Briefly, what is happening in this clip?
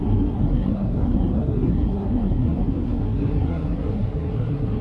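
Steady road and engine noise heard inside a car's cabin while it drives on a snow-covered highway: a low, even drone with a steady hum running through it.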